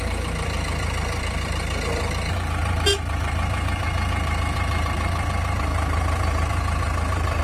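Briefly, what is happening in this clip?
JCB 3DX backhoe loader's diesel engine running steadily with a low hum, its pitch unchanging.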